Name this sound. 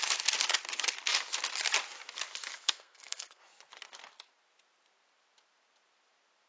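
paper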